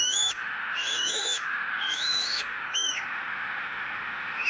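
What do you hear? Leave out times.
Bald eagle eaglet's high begging calls at feeding time.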